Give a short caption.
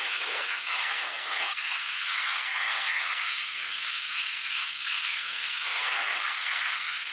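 High-pressure washer jet blasting water into a raw whole chicken and the concrete beneath it: a loud, steady spray hiss, with the splatter underneath it rising and falling as the jet tears at the meat.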